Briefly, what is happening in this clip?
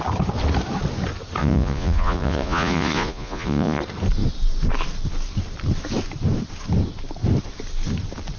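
American bison chewing and crunching range cubes close to the microphone: irregular crunches and wet chewing, with snuffling breaths.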